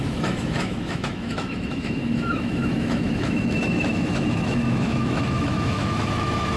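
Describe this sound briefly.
OO gauge model freight train running past.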